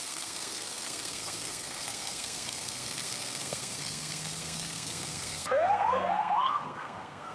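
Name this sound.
siren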